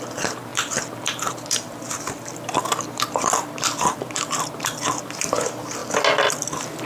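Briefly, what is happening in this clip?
Close-miked crunching and chewing of spicy seasoned peanuts, a steady run of sharp, irregular crunches.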